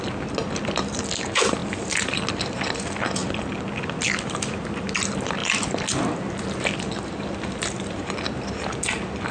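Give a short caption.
Close-miked biting and chewing of masala-fried hard-boiled eggs: wet mouth sounds with irregular sharp clicks and smacks.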